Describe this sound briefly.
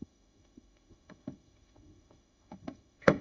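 Wooden spoon stirring water in a plastic tub, with small splashes and drips.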